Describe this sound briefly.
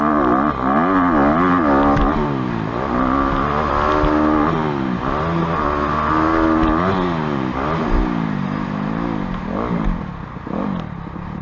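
Honda 250 dirt bike engine being ridden hard around a motocross track, revving up and down over and over with the throttle and gear changes. The pitch climbs and falls repeatedly.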